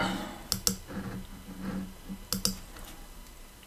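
Two computer mouse clicks about two seconds apart, each a quick press-and-release pair, as word tiles are picked on screen.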